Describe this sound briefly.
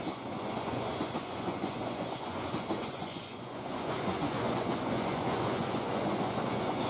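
Freight train of container flat wagons rolling past.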